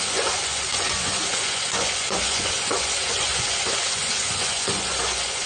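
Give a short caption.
Onions, ginger-garlic paste and chopped green chillies sizzling in hot oil in a deep pan, with a spatula stirring and scraping and clicking against the pan now and then.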